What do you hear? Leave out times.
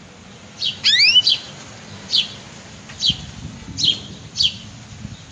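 Canary singing.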